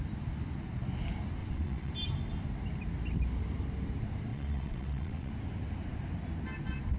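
Steady low rumble of city road traffic, swelling louder near the end.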